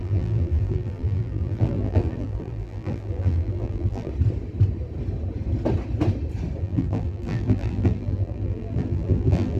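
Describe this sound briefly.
Passenger train running along the track, heard from on board: a steady low rumble with irregular clicks and knocks as the wheels pass over rail joints.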